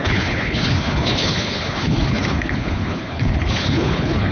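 Freestyle scooter wheels rolling over the ramps of a skatepark bowl, broken by about four sharp clacks and thuds of the scooter striking and landing, in a large hall.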